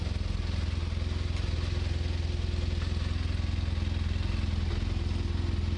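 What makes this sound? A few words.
motorcycle engine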